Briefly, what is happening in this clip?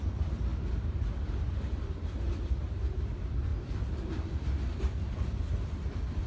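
A freight train's boxcars and tank cars rolling steadily past: a continuous low rumble of steel wheels on rail that keeps an even level throughout.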